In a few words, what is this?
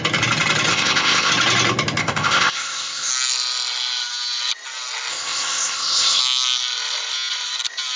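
wood lathe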